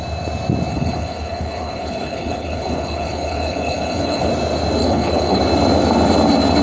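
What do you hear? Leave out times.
Indian Railways diesel locomotive hauling a single LHB end-on-generator coach slowly past at close range. The engine drones steadily under a thin, high, steady wheel squeal, with occasional clicks of wheels over rail joints.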